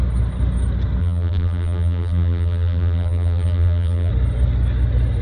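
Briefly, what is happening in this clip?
Steady low rumble of a fishing boat's engine running throughout, with brief distant voices in between.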